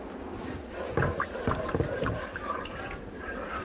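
Wooden spoon stirring liquid in a nonstick pot, with light knocks of the spoon against the pan, the two plainest a little past one second and about half a second later.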